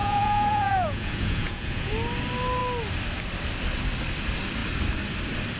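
Waterfall rushing steadily, heavy falling water crashing into its pool in a dense, even roar of noise. Over it are two short pitched calls: the first rises and then falls away about a second in, and a lower one comes about two seconds in.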